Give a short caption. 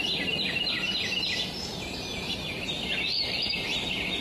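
Songbirds singing.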